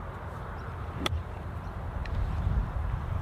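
A golf iron striking a ball off the turf on a short pitch shot: one sharp, crisp click about a second in. Under it, a low steady rumble that builds toward the end.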